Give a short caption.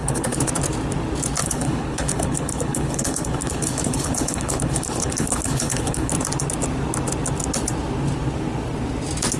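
Typing on a computer keyboard: quick, irregular keystrokes in bursts.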